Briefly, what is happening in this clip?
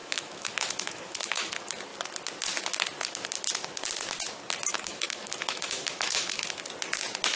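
Wood campfire crackling and popping.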